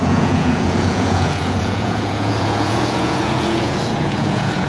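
A pack of short-track race trucks' engines running at speed around the oval, a loud steady drone that starts abruptly.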